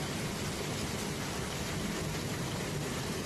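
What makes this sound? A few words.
rain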